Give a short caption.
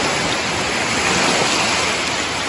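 Small waves washing up and draining back over wet sand at the water's edge, a steady rush of surf that swells louder a few times.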